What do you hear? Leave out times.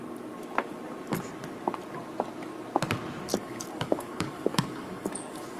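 Basketballs bouncing on a hardwood court in a large empty arena.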